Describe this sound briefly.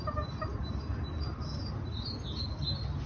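Birds chirping: many short, high chirps scattered throughout, over a low steady hum.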